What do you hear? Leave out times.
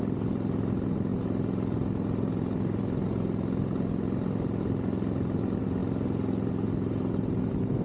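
Harley-Davidson Sportster 1200's air-cooled V-twin engine running steadily as the motorcycle cruises along a road, with road and wind noise.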